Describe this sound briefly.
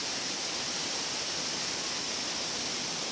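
A steady, loud rush of falling water from a waterfall.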